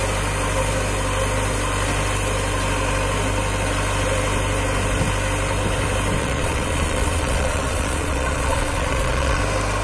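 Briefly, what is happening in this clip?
Diesel engines of a tractor and a backhoe loader idling steadily.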